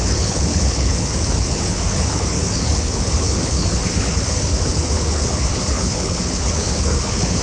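Steady outdoor background: a continuous high-pitched insect drone over a low rumble, with no distinct event standing out.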